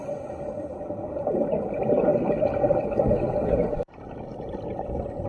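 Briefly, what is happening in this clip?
Muffled underwater noise picked up by a camera inside its waterproof housing.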